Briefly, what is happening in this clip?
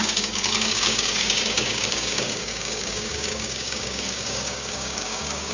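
A stack of white ceramic plates cracking and shattering under a hydraulic press.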